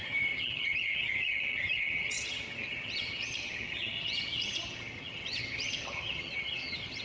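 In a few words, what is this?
birds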